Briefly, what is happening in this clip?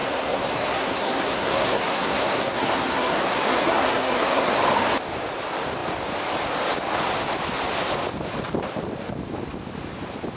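Hurricane-force wind from the back side of the storm, after the eye has passed, blowing loudly and steadily, with wind buffeting the microphone.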